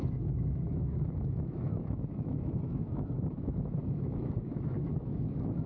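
Wooden roller coaster train running at speed over its wooden track, making a steady low rumble, with wind buffeting the microphone.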